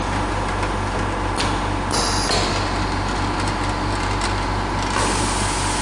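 Belt conveyor of a CIM production line running with a steady hum, with a few sharp clicks and knocks as product pallets travel along the track, several close together about one to two seconds in and one more near the end.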